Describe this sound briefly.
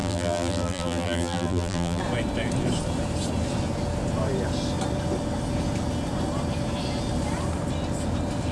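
Onboard running noise of a Class 220 Super Voyager diesel-electric train under way: a steady rumble from its underfloor Cummins diesel engine and wheels on the track.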